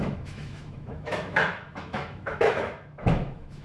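Off-camera knocks and clatters of a cupboard door and items being moved about as a small ketchup bottle is fetched, the loudest two about one and a half and two and a half seconds in, with a dull thump near the end.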